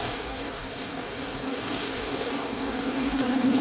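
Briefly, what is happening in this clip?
Sheets of paper rustling as they are handled and turned.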